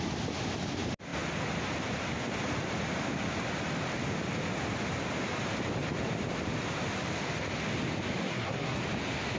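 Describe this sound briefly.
Water rushing out through an open sluice gate of a river barrage in a steady, loud rush, with wind buffeting the microphone.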